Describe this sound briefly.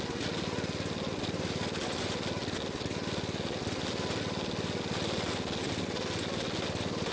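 A 36-speed riding lawn mower's engine running as the mower drives over rough grass, heard from a camera bolted to its hood.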